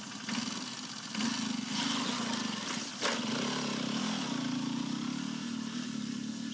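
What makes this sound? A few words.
motorcycle engine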